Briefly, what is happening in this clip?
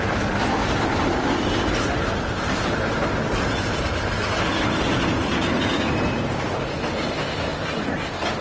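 Freight train rolling past close by, its wagons' wheels clacking over the rail joints in a steady clickety-clack.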